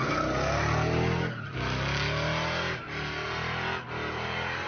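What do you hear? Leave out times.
Dodge Ram pickup doing donuts in a burnout: the engine revs up and down over and over while the rear tires spin and screech on the pavement.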